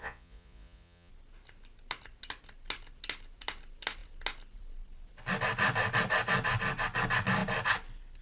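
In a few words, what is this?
sandpaper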